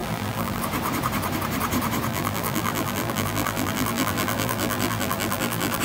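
A small hand-held drawing tool scratching on paper in rapid short strokes, working over a graphite and charcoal drawing. The strokes are faint and come many times a second.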